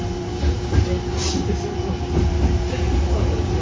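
Hankyu Kobe Line electric train running, heard inside the carriage: a steady low rumble of wheels on the track that grows louder about a second in, with a steady hum, light clicks and a brief hiss about one and a half seconds in.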